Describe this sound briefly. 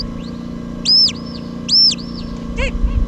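Shepherd's whistle giving commands to a Border Collie driving sheep: about eight short high whistles, some held level and some rising or falling, with brief gaps between them.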